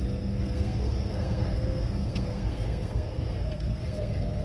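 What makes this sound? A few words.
car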